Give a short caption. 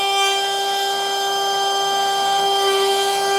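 DeWalt compact router running at full speed with a steady high whine, routing out a hinge mortise in a wooden door edge inside a hinge template.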